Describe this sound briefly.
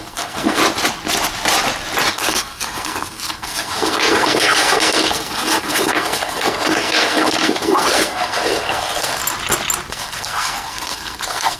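Hands handling a fabric laptop backpack: the cloth rustles and scratches under the fingers, straps and plastic buckles click and tap, and the bag is shifted and turned over on a table with several louder bursts of handling.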